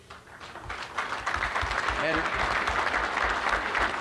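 Audience applauding, starting softly just after a brief hush and building to a steady clapping about a second in, with a short voice calling out near the middle.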